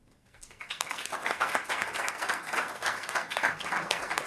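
Audience applauding, the clapping starting about half a second in and continuing steadily.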